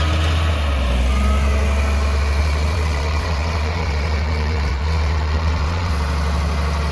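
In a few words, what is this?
diesel engine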